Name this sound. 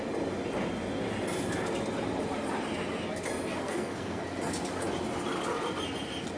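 freight train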